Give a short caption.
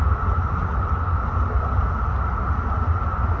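Chorus of periodical cicadas droning steadily at one high pitch, over a low rumble.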